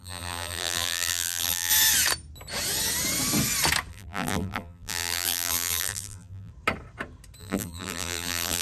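Cordless drill driving an 8 mm socket, backing out the screws of a car's underbody panel in several short runs. Its motor whine rises and falls with each run.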